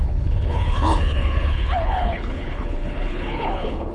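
A television soundtrack: a steady low rumbling drone with a creature's high, wavering cry about a second in, lasting about a second, then a couple of shorter cries.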